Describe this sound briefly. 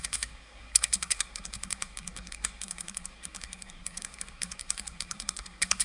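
Typing on a Keychron K3 low-profile mechanical keyboard fitted with six kinds of Keychron low-profile optical switch, one kind per row: brown, red, white, black, blue and orange. Rapid keystrokes come in bursts with short pauses, some stretches louder and sharper than others.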